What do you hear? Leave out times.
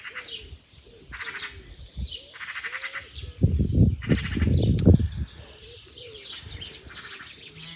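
Small birds singing outdoors, with many short chirps and quick trills.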